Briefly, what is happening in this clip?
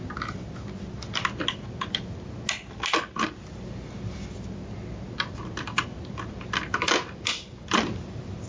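Plastic wire-harness connectors being pushed into and seated on an LG refrigerator's main control board: an irregular scatter of sharp clicks and snaps, dozens in all, with small pauses between.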